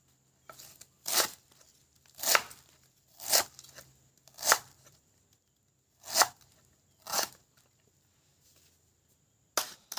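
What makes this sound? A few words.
knife chopping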